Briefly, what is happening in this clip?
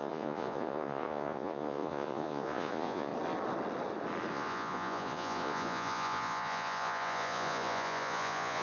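Christy 463 PC hovercraft running fast on open water.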